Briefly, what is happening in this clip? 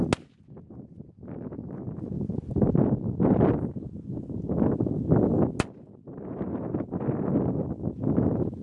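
Several Water Cracker firecrackers going off in a ditch with loud bangs, amid continuous gusty wind on the microphone.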